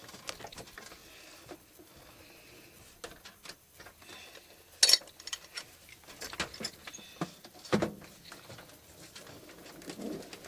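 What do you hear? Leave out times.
Scattered knocks, clicks and rustles of a pilot shifting in a small light aircraft's cockpit and climbing out.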